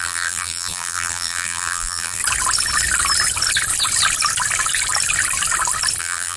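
A small stream trickling and splashing over rocks, fading out near the end.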